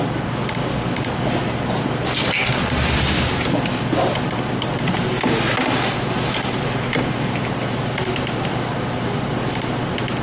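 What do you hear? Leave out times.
Computer keyboard keystrokes and mouse clicks at scattered intervals while values are entered into a software dialog, over a steady low hum.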